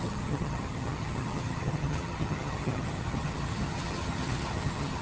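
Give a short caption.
Indian Railways ICF passenger coach running along the track: a steady rumble of wheels on rails with many irregular low knocks.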